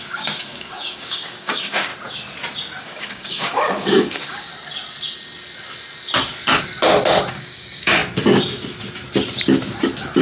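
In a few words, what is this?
clatter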